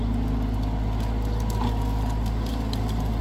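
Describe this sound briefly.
Caterpillar excavator's diesel engine running steadily under load, with a humming tone over its low drone.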